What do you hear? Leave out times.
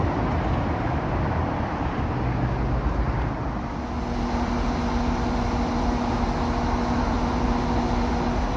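Northern Ireland Railways Class 4000 diesel multiple unit running through the station, a steady mechanical rumble.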